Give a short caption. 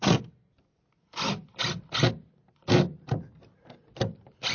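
Cordless driver sinking screws through wooden battens into the shed siding in short trigger bursts. It comes in clusters of four or five quick pulses with pauses between screws.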